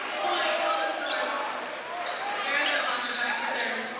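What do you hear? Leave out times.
Echoing gym during a volleyball match: players and spectators calling out and shouting, a volleyball bounced and struck.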